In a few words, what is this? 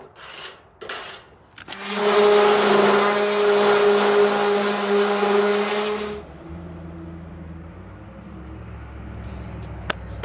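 orbital sander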